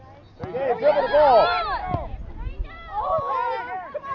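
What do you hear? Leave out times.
Voices calling and shouting across a soccer field, in several loud bursts with short pauses between.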